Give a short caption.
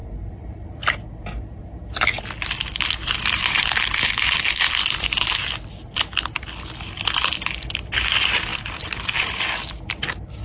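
Glittery slime packed with small plastic beads and sequins being kneaded and stirred by hand in a plastic tub.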